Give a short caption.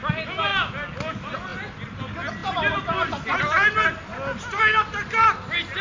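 Rugby players shouting calls to one another during open play: many short shouts, some overlapping, coming and going throughout.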